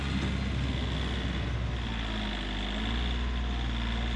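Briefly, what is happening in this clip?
Kioti CK3510 compact tractor's diesel engine running steadily while the front loader works.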